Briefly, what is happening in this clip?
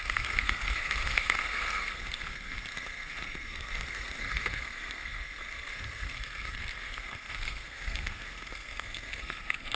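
Sled sliding fast over packed snow: a steady rushing and scraping hiss.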